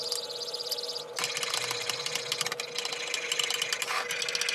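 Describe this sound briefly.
A metal spoon beating fast against a ceramic mug, hand-whipping instant coffee, sugar and water for dalgona coffee.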